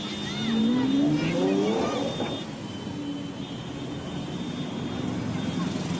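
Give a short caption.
Busy city street traffic with car horns honking in long blasts, over engines and the voices of a crowd.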